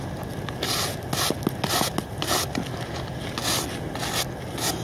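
Gloved hands rubbing and scraping soil off a rusty iron relic just pulled from the ground, with rustling of dirt and a cluster of small sharp clicks and scrapes about one and a half seconds in.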